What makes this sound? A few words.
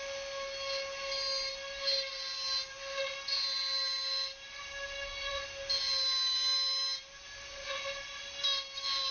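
rotary tool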